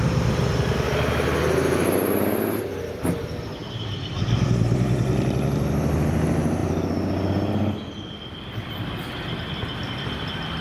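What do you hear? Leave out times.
Heavy trucks' diesel engines running as several trucks pull away one after another.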